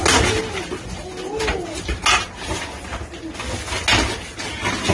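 A cardboard box being opened by hand: three sharp rips or crumples of cardboard and packing, about two seconds apart. Soft rising-and-falling animal calls, like cooing or mewing, sound underneath in the first two seconds.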